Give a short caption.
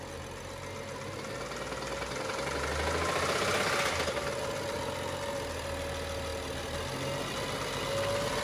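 BMW diesel engine idling with a knock from inside the engine.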